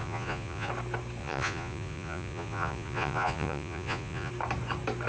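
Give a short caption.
Scattered light clicks and knocks of a chainsaw's plastic top cover being handled and fitted back onto the saw.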